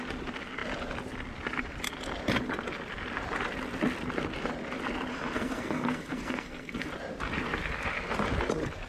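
Mountain bike riding down a dry, rocky dirt trail: tyres crunching over gravel and the bike rattling over bumps, with irregular sharp knocks.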